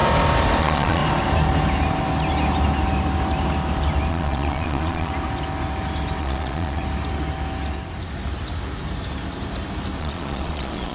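Outdoor ambience: a steady low hum with a faint whine that fades out about eight seconds in, and birds chirping, with a rapid high trill late on.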